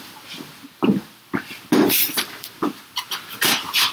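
A person coughing in short bursts and clearing the throat, several times, faint and away from the microphone.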